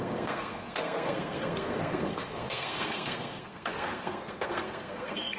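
Skateboard rolling on concrete with sharp clacks of the board hitting and landing, two loudest about half a second in and about three and a half seconds in. Near the end a wavering high-pitched tone sounds over it.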